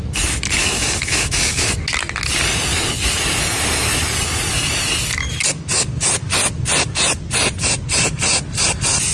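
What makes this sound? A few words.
spray can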